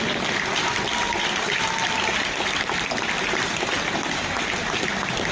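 A large crowd applauding steadily: many hands clapping in a big indoor arena.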